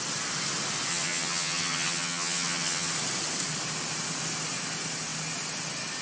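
Steady outdoor background noise: an even hiss with a low hum underneath, with no distinct events.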